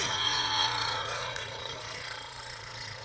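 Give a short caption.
Homemade mini CNC router engraving plywood.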